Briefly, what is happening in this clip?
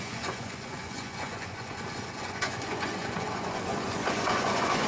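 A one-third-scale, home-built, wood-fired Shay steam locomotive on 12-inch gauge track running past, steam hissing.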